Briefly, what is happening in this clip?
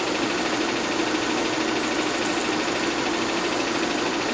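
Bell & Howell 122 LR 8mm film projector running steadily at its highest speed, its motor and film transport giving an even mechanical whir with a strong low hum.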